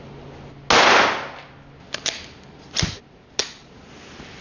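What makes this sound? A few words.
pistol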